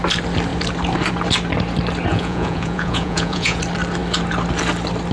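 Close-up eating sounds: fingers picking apart crisp fried tilapia, and wet mouth clicks and smacks while chewing. They come as an irregular scatter of short, sharp, wet ticks over a steady low hum.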